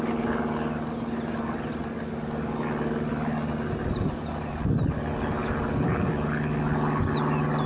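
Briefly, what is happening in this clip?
Outdoor ambience dominated by a steady insect chorus, a rapid high pulsing chirp over a thin high steady buzz, with a low steady hum underneath.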